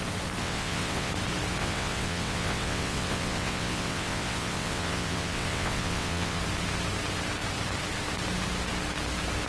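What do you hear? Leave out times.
Steady hiss and low hum of an old film soundtrack between narration, with scattered faint clicks and crackles.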